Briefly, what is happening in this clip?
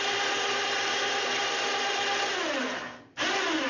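Handheld power tool's motor running at a steady high whine.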